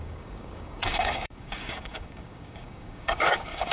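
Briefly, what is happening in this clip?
Handling noise of a latex mask.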